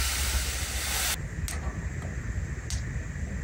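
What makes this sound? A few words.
pouring water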